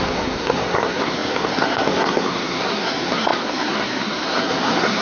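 Fat knobbly tyres of an electric mountain bike rolling slowly over a dirt and gravel path: a steady crunching hiss with a few sharp clicks of stones scattered through it.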